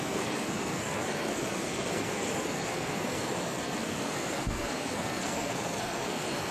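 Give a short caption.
River water rushing steadily over rocks and rapids.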